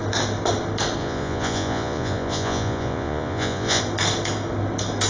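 Irregular light clicks and ticks, a few a second and sometimes in quick pairs, as the thin wire arms of the hanging rubber-bellowed units tap against one another. A steady low hum sounds beneath them.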